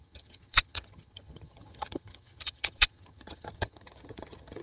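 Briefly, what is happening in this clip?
Irregular clicks, clinks and knocks of an aluminium rack-mount instrument chassis being taken apart by hand: panels and rails coming off, screws being handled and set down on the bench.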